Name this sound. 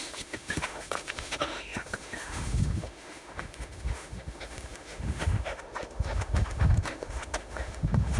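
puppy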